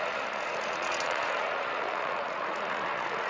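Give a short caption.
Jet noise from an Avro Vulcan bomber's four Olympus turbojets as it banks and flies away during a display: a loud, steady rushing sound with no breaks.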